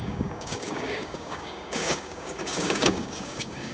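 A house's side door being opened and passed through: scraping and knocking noises, with a sharp knock at the start and another just before the end.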